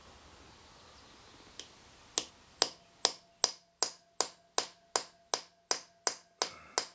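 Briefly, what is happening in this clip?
Hammer striking a Torx bit to drive it into a drilled-out, heat-loosened broken exhaust stud in a motorcycle cylinder head, so the bit can grip the stud.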